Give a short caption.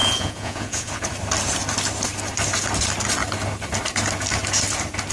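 Siberian husky panting, with many small clicks and smacks from her mouth.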